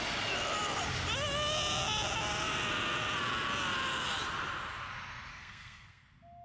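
A man's drawn-out scream, wavering in pitch, over loud noise, fading away between about four and a half and six and a half seconds in. Near the end a single steady tone starts and holds.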